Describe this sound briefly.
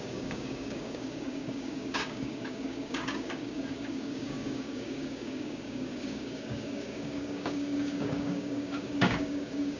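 Food truck kitchen at work: a steady drone from the ventilation and cooking equipment, with two longer bursts of high hissing, like food going onto a hot flat-top griddle, and a few sharp clanks of metal utensils.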